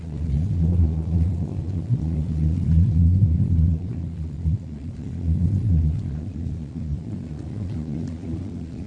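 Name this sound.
thunder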